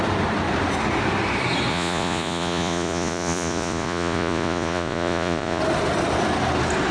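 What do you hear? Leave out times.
Go-kart driving at speed around a track, its motor note rising and falling as it goes through the corners.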